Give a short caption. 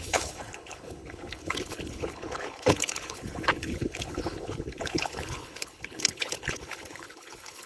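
Water trickling and splashing as a mesh net bag crammed with live sea catfish is lifted and handled, with scattered short wet clicks and slaps from the fish and the net.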